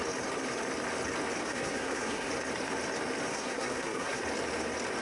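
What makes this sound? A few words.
lathe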